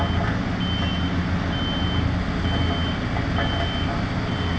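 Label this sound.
reversing alarm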